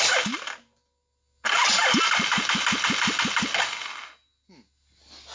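Hisun 500 UTV engine turned over by its electric starter without catching: a short crank that stops after about a second, then a longer crank of about two and a half seconds with a regular chug of compression strokes, about four or five a second. It is a no-start with spark, fuel and compression, the engine just re-timed after a sheared key.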